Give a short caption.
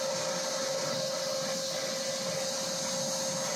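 Shop vacuum (wet/dry vac) switched on.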